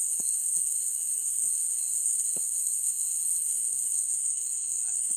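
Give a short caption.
Steady, high-pitched chorus of crickets chirring.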